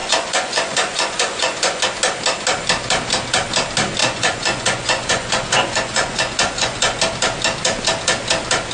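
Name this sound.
oven timer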